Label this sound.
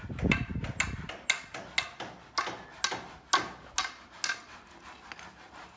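carpentry work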